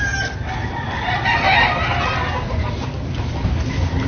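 A rooster crowing, heard over a steady low rumble of street noise.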